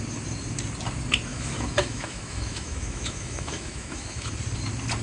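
Steady, faint chirring of insects, with a few soft clicks and smacks of someone chewing tough roasted meat.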